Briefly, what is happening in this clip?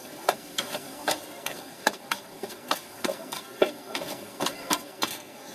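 Metal spatula clanking and scraping against a large wok as fried instant noodles and vegetables are tossed.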